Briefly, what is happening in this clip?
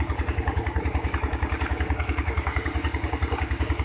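A tubewell's pump engine running steadily with a fast, even beat, over the rush of water gushing from its outlet pipe into the tank.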